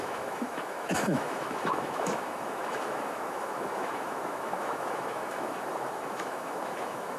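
Steady rush of a shallow river flowing along a gravel bank, with one short vocal grunt about a second in.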